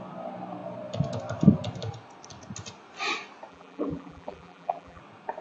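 Computer keyboard typing: faint, irregular keystrokes.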